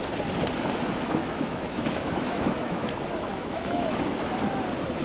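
Steady rushing noise of wind buffeting the microphone, with a few faint short calls rising and falling in pitch in the background.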